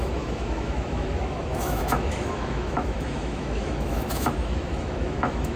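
Chef's knife slicing through an onion and knocking on a wooden cutting board, five separate strokes about a second apart, over a steady low background rumble.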